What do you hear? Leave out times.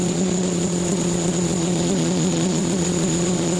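Hobby King F330 quadcopter's brushless motors and propellers buzzing, heard from its onboard camera. The pitch holds steady.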